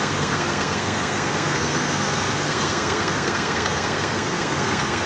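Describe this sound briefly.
Yarn rewinding machine running steadily, its electric motor turning the drums that wind up yarn unravelled from defective knitted sweater fabric; a steady low hum over an even hiss.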